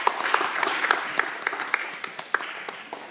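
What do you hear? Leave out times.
A group of people applauding.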